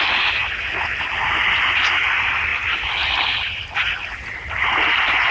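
Small waves lapping on a sandy shore of a calm sea: a faint hiss of water that swells and fades every couple of seconds.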